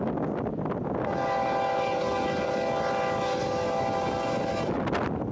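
Air horn of an approaching BNSF diesel locomotive sounding one long, several-note chord blast, starting about a second in and lasting about three and a half seconds. Wind buffets the microphone throughout.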